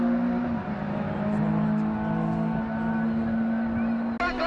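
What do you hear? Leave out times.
Several BMW 3 Series touring race cars running hard on a circuit, their engines at high revs. Later their notes rise and fall as the cars pass and change gear.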